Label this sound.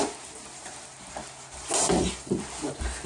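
hockey stick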